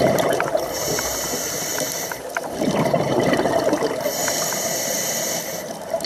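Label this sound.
scuba regulator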